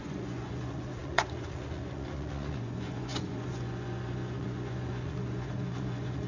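A steady low machine hum, with a sharp click about a second in and a fainter click about three seconds in.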